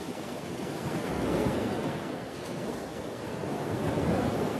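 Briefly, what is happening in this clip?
Ocean surf.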